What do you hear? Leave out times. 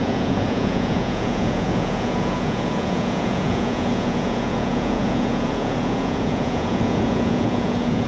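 Steady drone of ship's machinery with wind rushing over the microphone.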